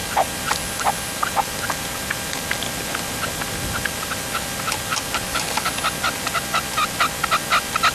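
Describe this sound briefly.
Male red-legged partridge decoy (reclamo) calling.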